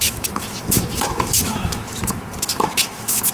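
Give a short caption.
Tennis balls being struck by rackets and bouncing on the court: sharp, irregular knocks of varying loudness.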